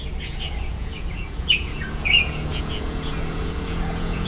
關渡防潮堤, Beitou District - birds
Taipei City, Beitou District, 關渡防潮堤, 8 November 2012, 06:31